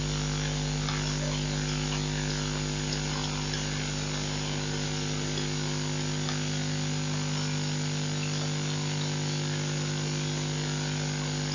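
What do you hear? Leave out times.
Steady electrical mains hum with several constant tones over an even hiss, with a few faint scattered ticks.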